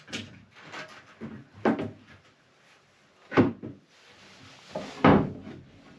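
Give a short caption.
A painted wooden boat floor board knocked and thumped as it is fitted into place, in a series of separate knocks, the two loudest late on.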